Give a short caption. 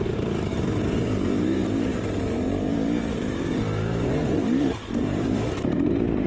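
Dirt bike engine being ridden hard, its revs climbing and falling repeatedly as the throttle is worked, with a few brief drops in revs.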